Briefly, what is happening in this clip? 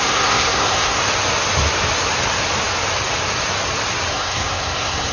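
Rice frying on a hot flat-top griddle: a steady sizzle that slowly fades.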